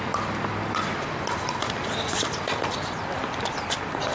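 Tennis ball knocks during play, a scatter of sharp knocks from ball on racket and court. The loudest two come a fraction of a second apart about two and a half seconds in, with lighter taps among them.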